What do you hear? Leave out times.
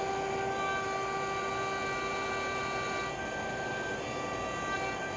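Romaxx WD-1 CNC router cutting grooves in a hardwood board. The router spindle's noise runs over dust-extraction hiss.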